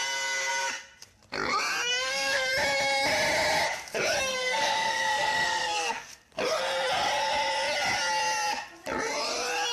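A wild boar squealing in distress while being handled: about five loud, long squeals one after another with short breaks between.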